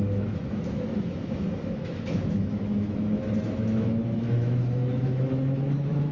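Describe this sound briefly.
Electric traction drive of a ZiU-682KR trolleybus whining over steady road rumble, heard from inside the cabin.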